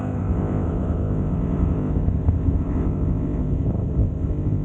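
Sport motorcycle's engine running steadily while riding at road speed, with wind rushing over the microphone.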